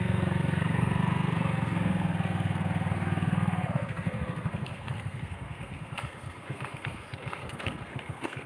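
Motorcycle engine running under a rider. It runs steadily for the first half, then the revs drop about halfway and it goes quieter with a pulsing beat.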